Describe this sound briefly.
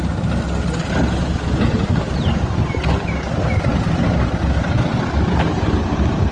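An engine running outdoors, a steady low hum under a bed of open-air site noise, which shifts in level and character several times.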